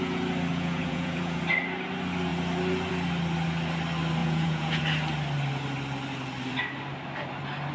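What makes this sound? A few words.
truck engine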